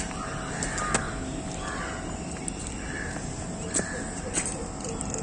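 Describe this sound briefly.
Crows cawing, short calls coming in small groups of two to four, over a faint steady hum.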